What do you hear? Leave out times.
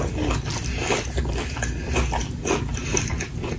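Close-up chewing of crunchy food with the mouth closed.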